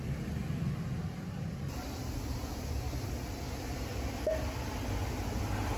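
Steady low rumble of street traffic, heard outdoors. A single brief, sharp squeak comes about four and a half seconds in.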